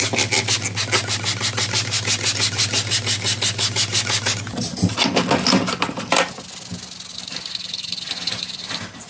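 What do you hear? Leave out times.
Parts of a 1927 Black & Decker drill being cleaned in a stainless steel tray.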